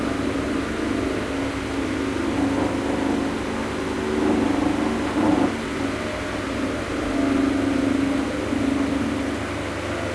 1 minute noise of a cheap table fan. The fan housing rotates and creaks in the process.